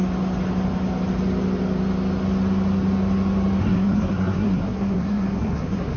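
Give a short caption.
Diesel engine of an Alexander Dennis Enviro300 single-deck bus running, heard inside the passenger saloon as a steady drone with a strong hum.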